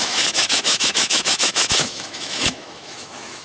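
Quick back-and-forth scrubbing, about seven strokes a second, as acrylic swarf is cleaned out of a freshly tapped M5 thread in a perspex sheet with IPA. The scrubbing stops about two and a half seconds in with a knock.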